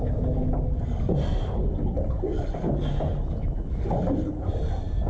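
Steady wind rumble on the microphone, mixed with the noise of the boat and sea.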